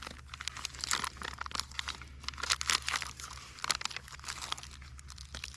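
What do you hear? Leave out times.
Clear plastic parts bags crinkling and tearing in gloved hands as small shifter-kit parts are unwrapped: a dense, irregular crackle, over a steady low hum.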